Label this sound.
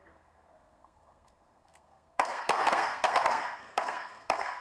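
carbine gunfire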